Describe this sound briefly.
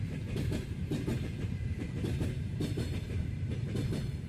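Passenger train hauled by an EP20 electric locomotive rolling in and passing close by.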